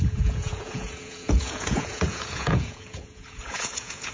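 Low rumbling gusts on a phone microphone aboard a small boat at sea, with a few sharp knocks in the middle.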